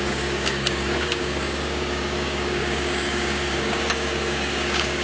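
Backhoe engine running steadily, with a few faint clicks over it.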